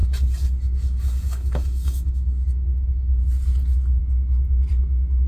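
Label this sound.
paper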